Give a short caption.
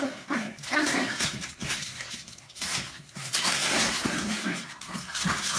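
Australian Terrier puppies playing together, giving many short, high yips and whimpers among scuffling and knocking noises.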